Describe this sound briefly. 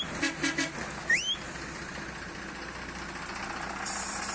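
Belarus MTZ-1221 tractor's six-cylinder diesel engine running loud and steady, hitched to a stuck box truck.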